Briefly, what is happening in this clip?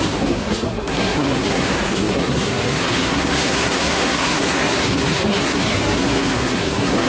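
Wind buffeting the microphone and rough sea rushing past a sailboat under way in big waves: a steady, loud rumble and hiss.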